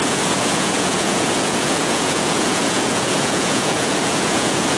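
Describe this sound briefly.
Mountain stream rushing in cascades and small waterfalls over boulders: a steady, unbroken rush of white water.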